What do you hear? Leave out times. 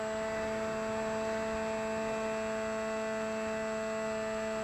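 Hawking 2826 2200 Kv brushless outrunner motor spinning a 6x4 APC pusher propeller, heard from the plane's onboard camera.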